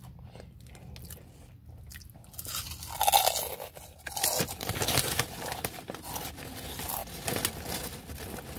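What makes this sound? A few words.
potato chips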